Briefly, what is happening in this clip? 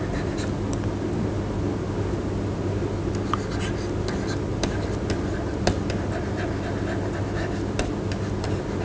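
Stylus tapping and scratching on a tablet PC's screen while handwriting: a scatter of faint short clicks over a steady low electrical hum.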